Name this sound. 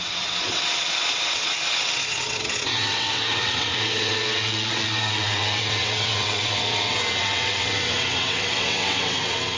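angle grinder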